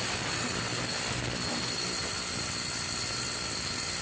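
Ultrasonic cleaner transducer buzzing steadily as it vibrates an aluminium plate, with a thin, steady high tone over the buzz.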